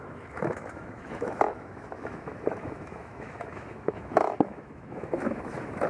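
Dirt bike ridden slowly over a rough, rutted forest trail, heard from a helmet-mounted camera. There is a steady rumble of riding noise with irregular knocks and rattles from the bike and the ground, the sharpest about a second in and the loudest about four seconds in.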